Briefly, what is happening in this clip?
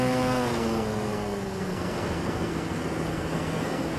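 Electric motor and propeller of a Techone Air Titan RC plane, heard from its onboard camera: a steady hum over rushing air.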